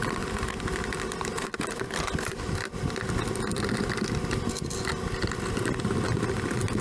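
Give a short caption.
Irregular clicks, taps and rattles of a black plastic project enclosure and its parts being handled and closed up, over a steady faint background hum.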